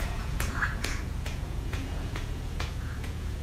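A series of light, sharp clicks at irregular spacing, roughly two to three a second, over a faint steady low hum.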